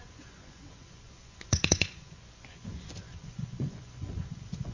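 A handheld dog-training clicker clicking in a quick cluster about two seconds in, marking a correct move by the person being trained. Soft low thumps follow in the second half.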